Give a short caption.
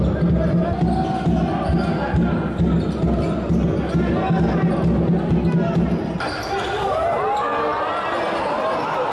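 Live basketball game sound in a large sports hall: the ball bouncing on the court and indistinct voices of players and spectators echoing throughout.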